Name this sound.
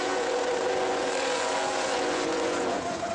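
train horn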